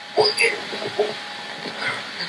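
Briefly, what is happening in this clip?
Low steady hiss.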